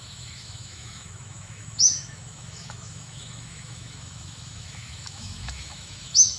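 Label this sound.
bird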